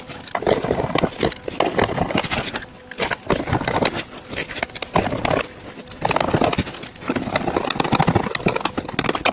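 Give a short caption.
Hand work on a loosened carbon-fibre side splitter under a car: irregular clicks, rattles and scraping of the panel and its screws.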